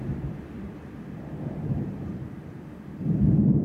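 Thunder rolling in a deep, low rumble that swells about two seconds in and peaks loudest at about three and a half seconds before dying away.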